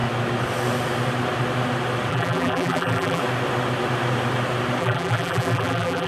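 A circa-1975 Lasko 4712 five-blade box fan running on high: a steady rush of air over an even motor hum.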